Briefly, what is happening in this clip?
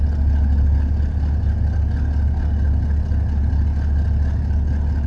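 Dragster engine idling steadily, a loud low running hum that holds even for the whole stretch.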